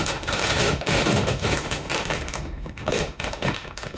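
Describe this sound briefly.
Plastic soft-bait packaging rustling and crinkling as it is opened and a lure is taken out.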